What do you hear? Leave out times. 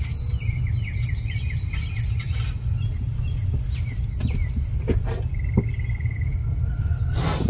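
Garden ambience.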